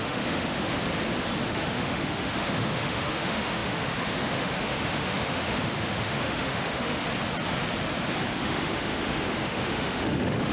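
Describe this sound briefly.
Loud, steady rushing of the Pailón del Diablo waterfall on the Río Pastaza, with wind buffeting the microphone.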